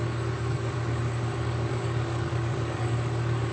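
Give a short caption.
Boxford lathe running with a steady hum while a 21/64 in twist drill in the tailstock cuts into a spinning steel bar, throwing off curled chips.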